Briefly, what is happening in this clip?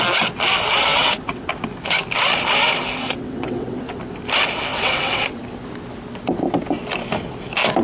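A DeWalt cordless impact driver backing out the battery-pack screws on a self-balancing scooter.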